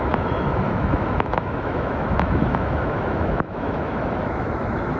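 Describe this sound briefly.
Wapta Falls, a large, heavy waterfall, roaring steadily in a dense wash of falling water.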